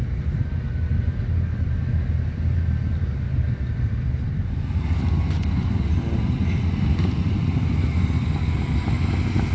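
Engines of classic cars and an old pickup truck rumbling steadily as they cruise slowly past; the sound changes about four and a half seconds in, where the shot changes to a closer pass.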